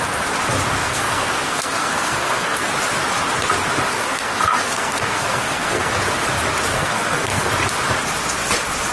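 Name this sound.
rain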